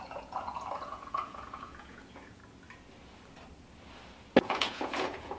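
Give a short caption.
A stovetop moka pot, its funnel basket and cups clinking and knocking on a wooden table as the pot is filled with ground coffee and put together, with a coffee bag rustling in between.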